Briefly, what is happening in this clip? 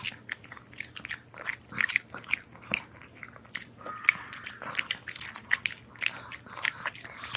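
A Chihuahua gnawing a hard dental chew.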